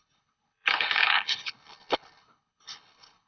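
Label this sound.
object clatter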